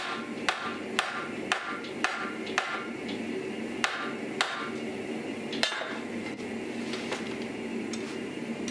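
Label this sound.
hammer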